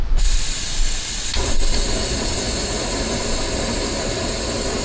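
Small canister gas stove: gas starts hissing about half a second in as the valve is opened. A sharp click comes a second later, and then the hiss runs on steadily, fuller and lower.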